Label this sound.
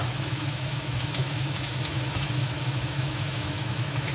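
frying food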